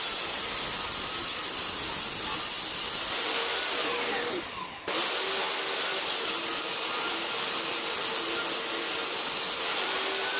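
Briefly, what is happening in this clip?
Makita thickness planer running loud and steady.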